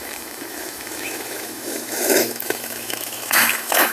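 Small plastic skateboard knocking on an asphalt path: two sharp clacks near the end, after a short scraping swell about two seconds in.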